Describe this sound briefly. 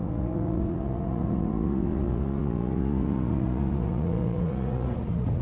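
BMW E92 M3's S65 4.0-litre V8, muffler-deleted, under way: a steady low drone.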